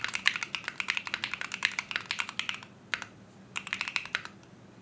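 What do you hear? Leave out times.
Fast, continuous typing on a Neo70 mechanical keyboard with Salmon Reborn switches and a PE foam mod.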